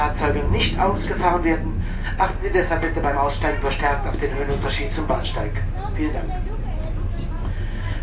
hagen, die unterste Trittstufe - trittstufe 1
warning of dangerous stair conditions when leaving the train
Hauptbahnhof, Deutschland